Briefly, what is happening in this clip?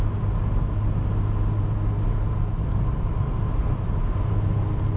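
A car cruising at steady highway speed, heard from inside the cabin: a constant low rumble of engine and tyres on the road, with a faint steady hum above it.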